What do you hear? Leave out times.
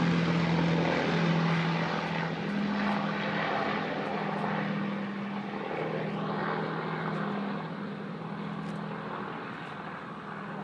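Avro Lancaster bomber flying over with its four Rolls-Royce Merlin V12 piston engines running, a deep beating engine drone.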